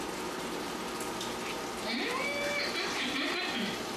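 A steady low hiss of food cooking in the pot on the stove. About halfway in, a woman's wordless voice comes in with short sounds, one rising in pitch, as she tastes from the spoon.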